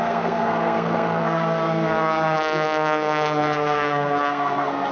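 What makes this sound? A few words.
propeller airplane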